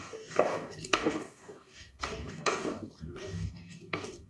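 A spatula stirring soaked rice in oil inside a metal pressure cooker pot. It makes a run of irregular scrapes and knocks against the pot, about eight strokes.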